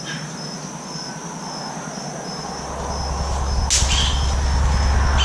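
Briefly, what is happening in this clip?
Steady, high-pitched pulsing insect chorus, with a few sharp snaps of cassava stems being broken.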